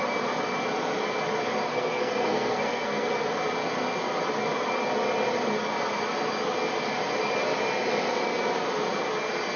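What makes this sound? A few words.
vacuum cleaner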